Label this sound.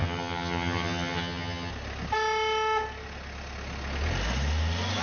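car horn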